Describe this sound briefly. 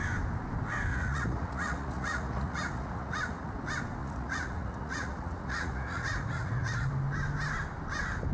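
A large flock of crows cawing without a break, many calls overlapping.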